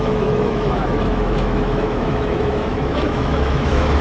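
A vehicle engine running steadily in street noise, with a hum and a low rumble, and a few short clicks right at the start.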